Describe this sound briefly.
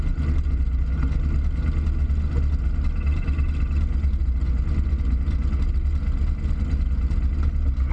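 5.7-litre V8 engine driving a radial surface-drive paddle wheel on a boat.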